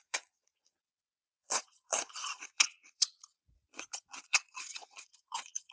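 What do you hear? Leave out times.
Close-miked chewing of crispy fried chicken: irregular crackling crunches of the coating, with a few louder, heavier crunches along the way.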